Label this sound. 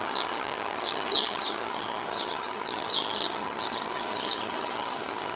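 birds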